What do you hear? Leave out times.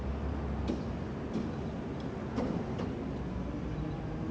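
Vehicle engines running steadily as a Grumman Olson step van rolls slowly away.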